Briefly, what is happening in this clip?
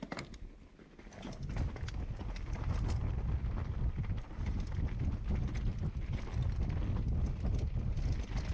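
Mountain bike descending a dirt and rock trail: heavy wind buffeting on the microphone, with frequent rattles and knocks from the bike as it rolls over rocks and roots.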